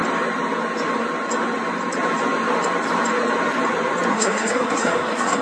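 Steady hum and hiss in the background, with a few faint clicks as the power connector of a test-set interconnect cable is handled and mated to the high-voltage transformer's cable.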